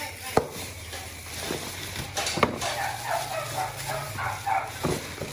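Frozen slabs of pork belly clunking against each other and the plastic basin as they are handled: three sharp knocks, about two seconds apart.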